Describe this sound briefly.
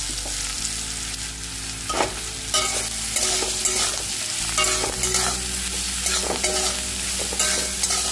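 Potato and brinjal pieces sizzling as they fry in mustard oil in an aluminium kadai, while a metal spatula stirs and scrapes them around the pan.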